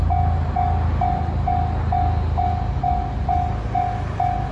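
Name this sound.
crossing alarm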